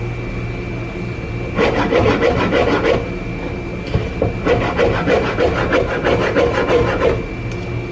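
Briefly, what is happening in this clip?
Chinese cleaver mincing garlic on a cutting board.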